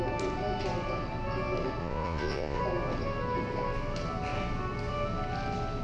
Shihjia Station, Kaohsiung Mass Rapid Transit - The train stops
MRT platform, The train stops beeping sound, Sony PCM D50